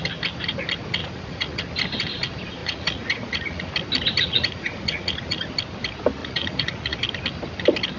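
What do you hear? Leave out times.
Heron chicks begging in the nest.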